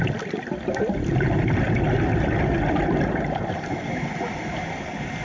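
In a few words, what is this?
scuba regulator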